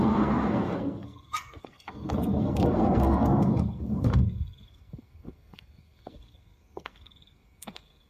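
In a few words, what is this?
door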